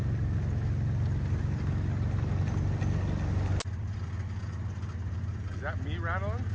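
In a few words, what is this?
vehicle engine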